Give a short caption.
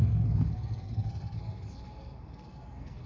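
Federal Signal Modulator 4016 siren sounding an emergency call, faint.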